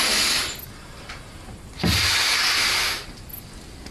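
A person blowing hard by mouth into an inflatable sleeping pad: the end of one long breath, then another long rushing blow about two seconds in.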